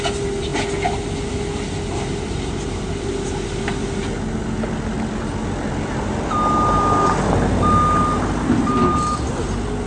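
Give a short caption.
CAT 262C skid steer loader working, its diesel engine rising and falling in pitch as it drives and moves its bucket, with its reversing alarm beeping in three spells.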